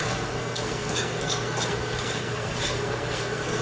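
Ground beef sizzling in its own fat in a frying pan while a metal utensil stirs it, with many short scrapes and clicks against the pan.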